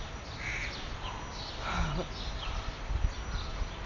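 Small birds chirping now and then over a steady low rumble.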